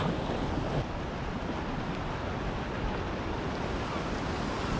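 Steady rush of ocean surf, with wind buffeting the microphone.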